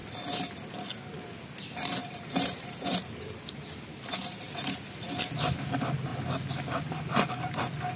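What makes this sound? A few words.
bird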